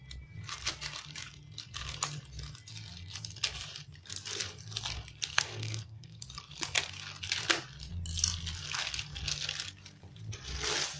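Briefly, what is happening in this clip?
A polythene courier mailer bag being cut open with scissors and torn by hand: irregular crinkling, rustling and tearing of the plastic.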